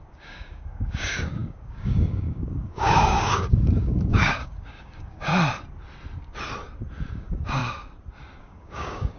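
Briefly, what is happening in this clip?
A rock climber breathing hard with exertion on a lead climb.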